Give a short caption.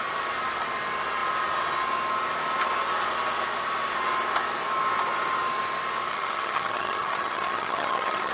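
Kubota M5140 tractor's diesel engine running steadily under load while pulling a box blade.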